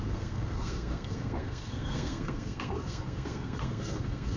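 Busy street ambience: a steady low rumble of traffic, with scattered short clicks and knocks.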